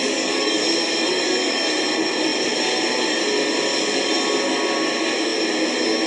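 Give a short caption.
Raw, demo-quality black metal: a dense, unbroken wall of distorted guitar.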